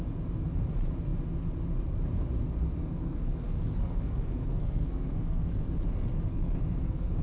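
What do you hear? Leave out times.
Steady, loud low rumble of a car on the move.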